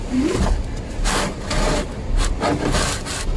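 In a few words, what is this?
hex key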